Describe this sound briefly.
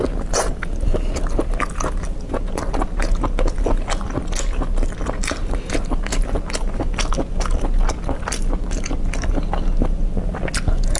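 Close-miked mouth sounds of a person biting and chewing cooked abalone, a dense run of quick irregular clicks and smacks, over a low steady hum.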